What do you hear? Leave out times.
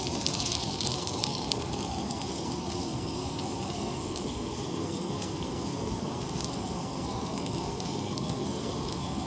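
Charcoal forge fire burning under a steady air blast, a constant low rushing noise with light crackles, as a machete blade heats for hardening.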